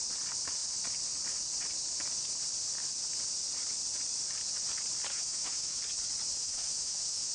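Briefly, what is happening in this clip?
Cicadas singing in a steady, unbroken high-pitched chorus.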